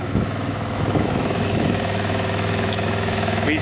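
A small sailboat's engine running steadily as the boat motors along in a flat calm with no wind to sail.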